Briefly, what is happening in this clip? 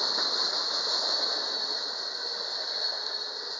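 Freight train of open-top cars rolling past at close range: a steady rumble and rattle of wheels on rail, with a continuous high-pitched squeal over it.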